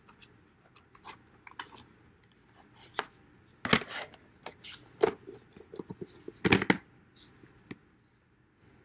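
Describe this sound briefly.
Pieces of an 8-piece camping mess kit being nested and packed back together by hand: irregular clicks, clunks and rustles.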